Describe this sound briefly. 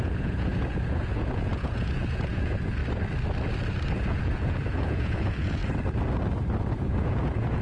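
Wind rushing over the microphone of a camera on a moving motorcycle, a loud steady buffeting rumble, with the motorcycle's engine running beneath it.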